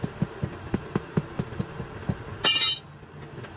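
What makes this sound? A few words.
tire tool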